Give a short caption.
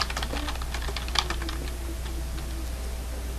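Typing on a computer keyboard.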